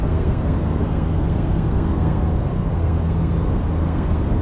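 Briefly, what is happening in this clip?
A vehicle's engine running steadily under a constant low rumble, its hum shifting pitch a few times.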